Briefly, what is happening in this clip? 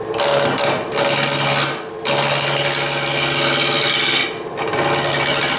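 Wood lathe running with a steady hum while a spindle roughing gouge cuts a spinning apple-wood blank, roughing it down to round.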